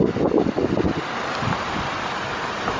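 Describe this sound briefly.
A small Kia sedan driving slowly across a parking lot toward the listener, under a steady rush of wind on the microphone. Several loud, low gusts of wind hit the microphone.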